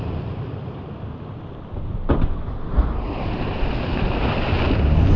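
Sea surf washing against rocks, with wind buffeting the microphone, heavier from about two and a half seconds in. A short knock about two seconds in.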